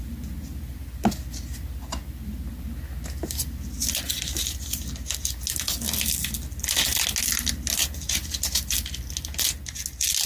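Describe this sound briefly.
A Pokémon TCG Sword & Shield booster pack's foil wrapper being crinkled and torn open by hand.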